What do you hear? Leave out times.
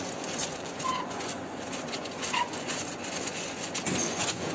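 CNC oil duct bonding machine running: a steady mechanical rattle with irregular clicks and knocks, and a couple of brief squeaks.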